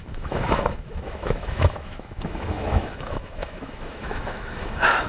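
Rustling and soft knocks from a person climbing about and settling onto an inflatable camping bed in a car's boot, irregular and without a steady rhythm, with a louder rustle about four and a half seconds in.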